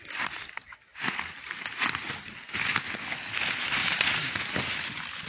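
Dry fallen leaves rustling and crackling as someone moves through the leaf litter, in uneven bursts starting about a second in and growing louder.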